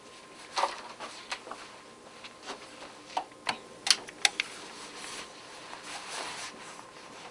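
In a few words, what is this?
room tone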